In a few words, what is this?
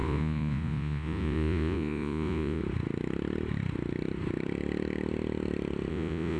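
motorcycle engine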